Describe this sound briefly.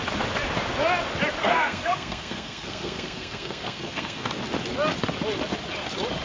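A pair of horses pulling a marathon carriage through a water obstacle: hooves and wheels splashing through the water, with a steady rushing haze.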